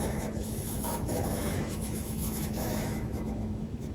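Wooden pencil scratching faintly on paper as it traces the outline of a hand, in a run of short strokes.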